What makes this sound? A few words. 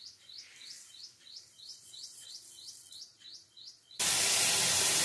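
bird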